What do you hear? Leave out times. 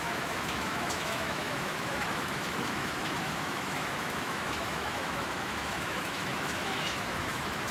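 Steady hiss of falling water with a few faint scattered ticks.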